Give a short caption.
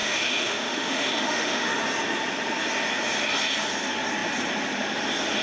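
Jet engines of a taxiing Boeing 777 airliner at low thrust: a steady rushing hum with faint whining tones, varying little in level.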